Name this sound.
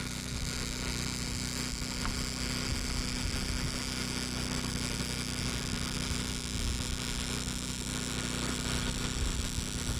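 angle grinder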